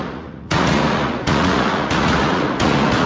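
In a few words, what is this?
gunshot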